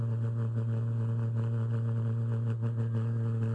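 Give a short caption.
Twin pulse jet engines on a riding lawn mower running with a loud, steady low drone on one even pitch with overtones.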